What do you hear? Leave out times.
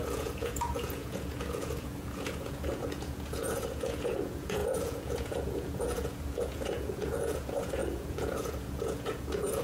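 Octonauts Gup-D bath toy's plastic water pump being pressed over and over, a faint, irregular run of soft squeezes. It is pushing water through the hose into the Barnacles figure's helmet to fill it and make him sink.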